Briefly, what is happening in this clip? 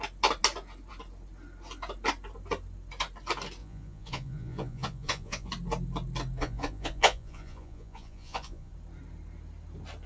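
Light, rapid tapping of a small ink applicator dabbed against the edge of a paper sticker and the paper beneath, in quick runs of taps.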